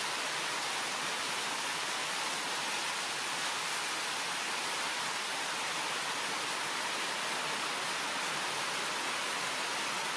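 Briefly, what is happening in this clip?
A loud, steady, even hiss of rushing noise that covers everything else.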